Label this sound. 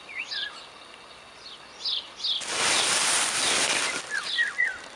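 bird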